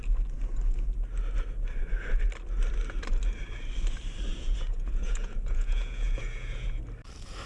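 Climber ascending a tree on a rope: scattered clicks and scrapes of climbing gear and rope against the bark, over a heavy low rumble of wind and handling noise on the helmet-mounted camera.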